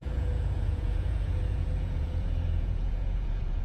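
Heavy diesel truck engine pulling a loaded tank-container trailer uphill: a steady low rumble with a thin steady whine above it.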